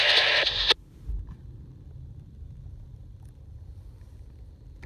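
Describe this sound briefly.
Two-way radio voice transmissions through a handheld scanner's speaker.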